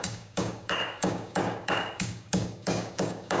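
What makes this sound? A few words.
mortar and pestle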